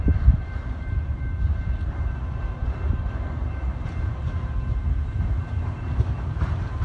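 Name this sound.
electric train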